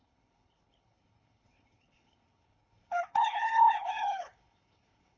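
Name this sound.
rooster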